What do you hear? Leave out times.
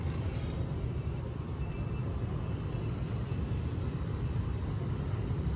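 Steady road traffic in a busy city street: many engines running together as a continuous low rumble, with no single event standing out.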